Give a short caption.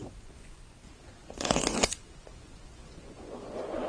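Scalpel slitting the clear seal tab on a Google Pixel 6 cardboard box: a few light ticks.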